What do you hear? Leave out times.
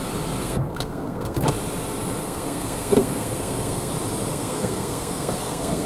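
Jaguar XE's electric panoramic sunroof motor running steadily as the glass panel slides closed.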